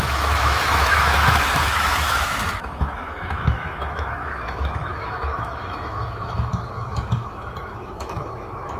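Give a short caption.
Hornby OO gauge Class 43 HST model power car running on DC around the track.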